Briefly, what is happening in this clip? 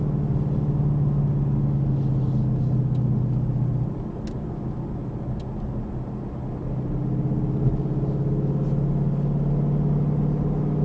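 Car engine and road noise heard from inside the car while driving at about 40 mph.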